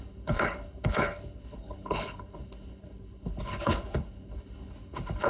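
Chef's knife chopping carrots on a wooden cutting board: about seven sharp chops at uneven intervals, each blade striking through into the board.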